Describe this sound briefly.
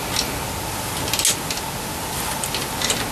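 Scattered sharp metallic clicks and taps of slip-joint pliers gripping and turning a PL-259 coax connector.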